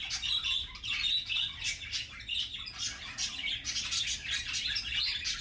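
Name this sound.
budgerigar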